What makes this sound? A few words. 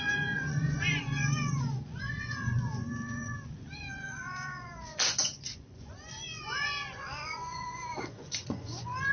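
cat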